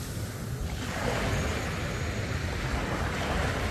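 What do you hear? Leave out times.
Small sea waves breaking and washing up onto a sandy beach at the water's edge.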